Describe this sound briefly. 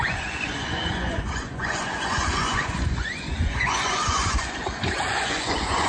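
Radio-controlled car driving on a dirt track: its motor whines in short rising revs over a rough noise of tyres on dirt.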